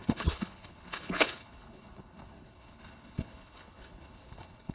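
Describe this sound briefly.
A cat rummaging through dry leaves and plant stems.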